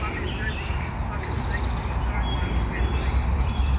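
Outdoor birds chirping and calling in short, scattered notes, over a steady low rumble.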